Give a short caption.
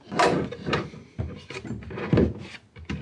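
Plywood drawers being slid in and out on metal drawer glides, with rattling slide runs and several sharp wooden knocks as they seat.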